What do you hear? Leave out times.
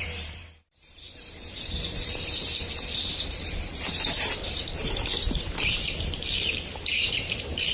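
Outdoor insect and bird ambience.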